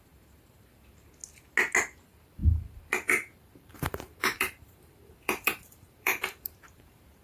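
Sharp clicks in quick pairs, about six groups over five seconds, made to catch kittens' attention; a soft low bump among them about a third of the way in.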